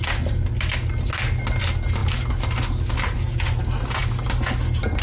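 Irregular sharp clicks and taps of a wire whisk knocking against a glass measuring cup while a liquid is whisked, along with a spice jar being shaken.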